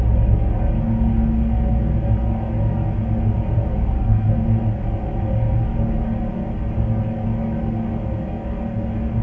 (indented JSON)
{
  "title": "Joneliškės, Lithuania, swaying sign",
  "date": "2020-05-01 14:50:00",
  "description": "LOM geophone on a metallic sign swaying in a wind. low frequencies",
  "latitude": "55.47",
  "longitude": "25.59",
  "altitude": "107",
  "timezone": "Europe/Vilnius"
}